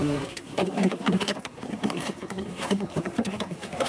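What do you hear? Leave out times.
A small loudspeaker driver sitting in the neck of an empty plastic water can plays low notes that step up and down in pitch over a steady hum, with the can adding boom to the bass.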